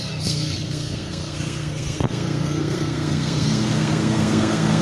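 An engine running steadily, a low even hum that grows slightly louder, with one sharp knock about two seconds in.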